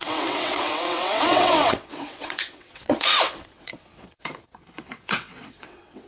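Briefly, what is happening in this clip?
Handheld electric drill boring a hole in three short runs, stepping up through bit sizes, its pitch wavering as the bit bites. A few sharp knocks fall between the runs, the loudest just after the last run.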